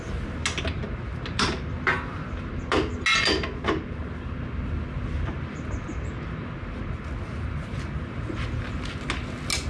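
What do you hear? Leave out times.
Socket ratchet clicking as it backs off the motorcycle's rear axle bolt.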